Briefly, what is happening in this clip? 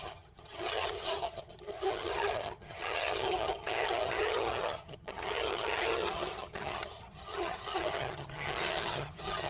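Remote-control toy articulated bus's small electric motor and plastic gears whirring, with its wheels on a tiled floor.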